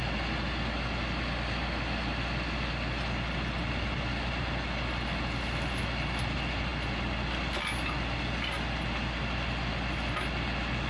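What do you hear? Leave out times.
Heavy diesel engine idling steadily, with a few sharp clicks spaced well apart.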